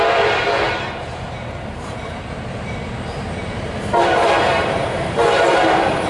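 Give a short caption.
Air horn of an approaching CSX freight locomotive sounding for a grade crossing.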